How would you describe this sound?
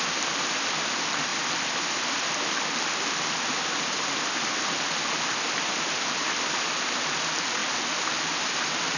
River WaterRushing
Normally this is a small creek in the forest - but this time after 4 Days of constant rain, the creek became a river - and ran wildly through the forest. This pack contains different recordings from further away and close up of the flowing creek. So could be useful for a nice soundmontage of getting closer to a waterstream or hearing iht from a distance.....
wild, river, stream, creek, bavaria, field-recording, forest, gurgle, morning, atmosphere, flow, nature, water, ambient